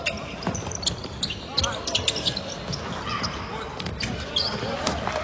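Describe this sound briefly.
Live courtside sound of a basketball game: the ball bouncing on a hardwood court and sneakers squeaking as players cut and stop, with voices in the background.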